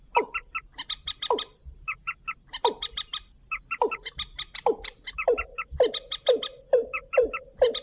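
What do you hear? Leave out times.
Bird-lure recording of rail calls, watercock (ayam-ayaman) and mandar.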